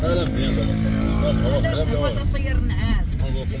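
Steady low rumble of a car on the move, heard from inside the cabin, with a voice over it.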